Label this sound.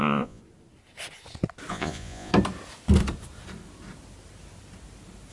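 knocks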